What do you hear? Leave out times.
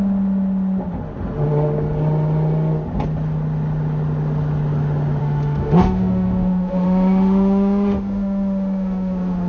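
Lamborghini Gallardo LP570 Superleggera's V10, on a straight-piped, decatted Larini exhaust, heard from inside the cabin while driving: a steady loud drone.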